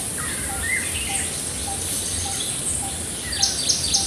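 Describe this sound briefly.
Garden ambience.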